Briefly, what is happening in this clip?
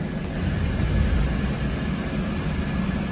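GO Transit bilevel passenger train heard from inside the coach: the steady rumble of the car rolling along the track.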